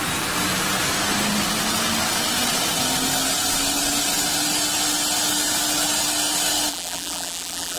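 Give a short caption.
Three-spindle CNC wood router running, its spindles cutting into a wooden door board with a steady loud hiss.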